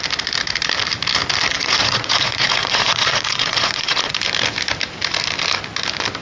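Plastic 3x3 Rubik's cube being turned by hand through a sequence of moves, its layers clicking and rattling in quick irregular runs that thin out near the end.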